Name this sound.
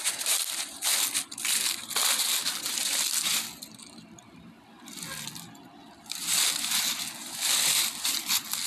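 footsteps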